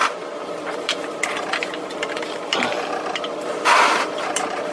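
Handling noise from a small Boya BY-MM1 camera microphone on its mini tripod: scattered sharp clicks and light knocks as it is unplugged from the camera, with a short rustle about four seconds in, over a faint steady hum.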